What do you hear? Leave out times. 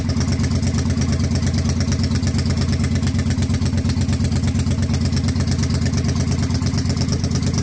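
2005 Triumph America custom bobber's air-cooled parallel-twin engine idling steadily.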